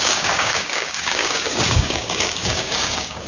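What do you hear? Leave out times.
Strips of thin plastic drill bags from a diamond-painting kit crinkling as they are handled.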